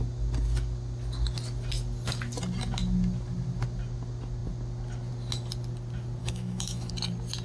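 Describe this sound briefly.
Scattered light clicks and taps of small hand work, irregular, over a steady low hum.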